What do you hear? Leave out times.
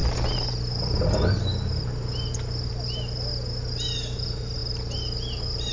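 Late-summer insect chorus.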